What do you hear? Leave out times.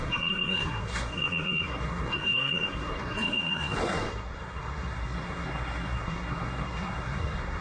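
Streetcar door-warning chime.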